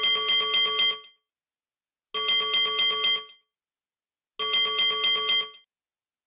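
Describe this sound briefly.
Telephone ring used as the intro sample of a trap beat.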